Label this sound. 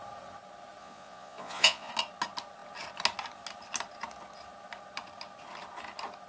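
circuit board handling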